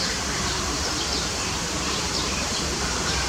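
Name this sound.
bird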